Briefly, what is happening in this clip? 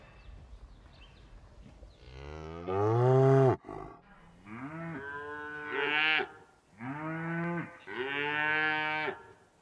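Cattle mooing: a series of about six long moos with short pauses between them.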